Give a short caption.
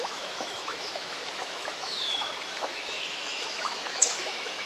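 Lake water lapping and trickling at the shore in a steady patter of small splashes.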